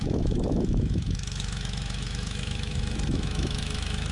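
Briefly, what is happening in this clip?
Fiat farm tractor's diesel engine running steadily under load as it works across the field, growing louder as it comes closer.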